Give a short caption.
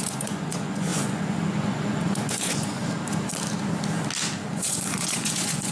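A utility knife blade scraping along the edges of a boxed iPhone 5 to slit its plastic shrink-wrap, in short scratchy strokes.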